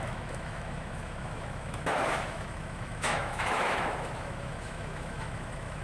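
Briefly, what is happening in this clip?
Backhoe loader's diesel engine running steadily.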